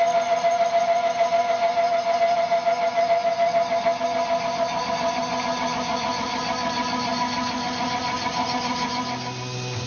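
A 4-inch side milling cutter on an arbor in a Tormach CNC mill cutting aluminium: a steady whine of several tones with a fast pulsing flutter. It is a side pass with room for the chips to clear, not a full slot. Near the end the sound changes to a steadier, lower hum.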